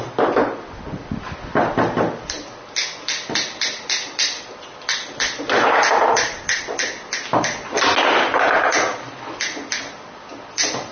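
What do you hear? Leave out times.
Foosball game in play: the hard ball clacks against the plastic men and the table walls, and the rods knock as they are spun and slid. Separate knocks come in irregular bursts, with quick runs of taps in places.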